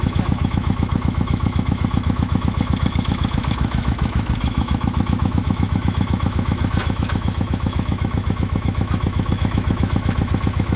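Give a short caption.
Single-cylinder diesel engine of a công nông farm vehicle running steadily with an even, rapid chugging beat.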